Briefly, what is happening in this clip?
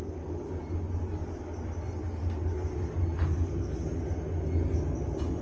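Otis Elevonic 401 traction elevator's glass cab travelling through the shaft: a steady low rumble of the moving car, with a few faint clicks.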